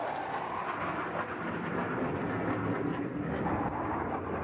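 Lockheed Martin A-4AR Fightinghawk jet flying overhead. Its Pratt & Whitney J52 turbojet makes a steady rushing jet noise, with a deeper rumble building toward the middle.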